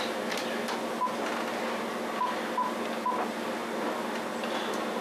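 Cell phone keypad beeping as a number is dialed: four short, faint beeps at irregular intervals, one per key press.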